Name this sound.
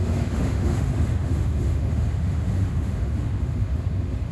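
freight train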